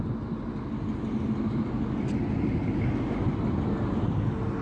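Engine and exhaust of a custom early-1950s Chevrolet pickup, running at a low, steady pace as the truck drives past and pulls away.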